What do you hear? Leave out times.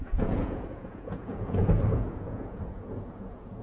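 Thunderstorm: thunder rumbling over steady rain, with two long rolls.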